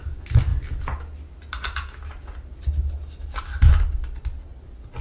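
Small screwdriver prying at the plastic clips of a handheld vacuum's motor housing: scattered clicks and scrapes of hard plastic, with one sharp knock a little under four seconds in.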